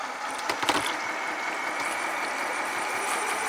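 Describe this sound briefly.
Tracked RC semi truck driving, with the steady whine of its four brushed electric motors and two transmissions.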